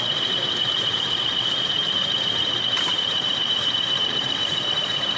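OO gauge model train running on the layout: a steady high-pitched whine over a low background murmur, with a faint click about two and a half seconds in.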